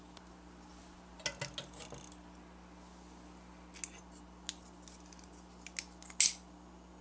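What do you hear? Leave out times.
Small clicks and a brief clatter as the little metal door of a miniature stove is opened and a tea light in its metal cup is taken out.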